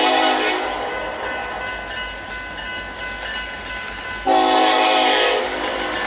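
Diesel locomotive air horn on an approaching coal train, sounding for a grade crossing. A multi-note horn blast ends about half a second in, and a second blast starts about four seconds in and lasts about a second, with the train's low rumble between them.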